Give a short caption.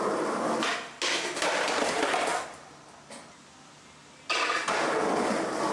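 Skateboard wheels rolling on concrete in stretches that stop and start.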